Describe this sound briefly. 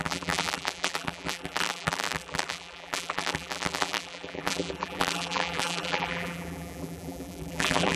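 A 38-shot consumer fireworks cake firing in quick succession, a steady string of sharp launch bangs and breaks. Several waves of dense crackle swell and fade as the shells burst.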